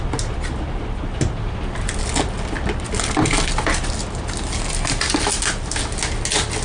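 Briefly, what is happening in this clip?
Plastic shrink-wrap being torn and crinkled off a trading-card hobby box.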